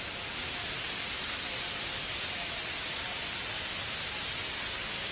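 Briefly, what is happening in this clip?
Steady, even hiss of open-air background noise, with a few faint, brief high chirps scattered through it.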